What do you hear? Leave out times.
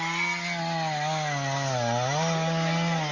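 Stihl MS 461 two-stroke chainsaw running near full throttle while cutting into the base of a large tree trunk.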